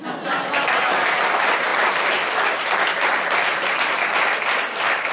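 Studio audience applauding, many people clapping together; it swells in over the first half second and then holds steady.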